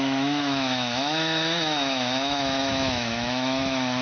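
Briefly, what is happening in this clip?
A two-stroke chainsaw running at speed while it cuts into a standing tree trunk.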